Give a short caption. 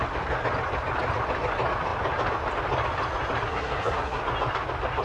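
Narrow-gauge steam train led by a 1916-built 2-8-2 Mikado locomotive, running steadily, with steam hiss and the cars rolling over the rails.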